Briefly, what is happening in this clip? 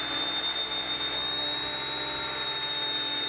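Align T-Rex 700E electric RC helicopter spooling up.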